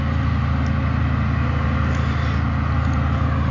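Claas Jaguar forage harvester at work picking up and chopping a swath, with a tractor and trailer running alongside it: a steady, low engine drone.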